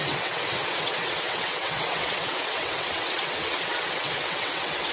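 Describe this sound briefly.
Heavy rain pouring onto a paved street and tiled roofs: a dense, steady hiss of drops splashing on wet asphalt.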